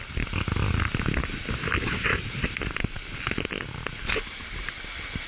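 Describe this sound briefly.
Waterfall water splashing straight onto the microphone.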